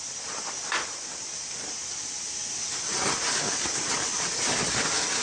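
Paper towel rustling and rubbing as oil is wiped off a steel part, starting about two and a half seconds in, over a steady high hiss. A single sharp click comes about half a second in.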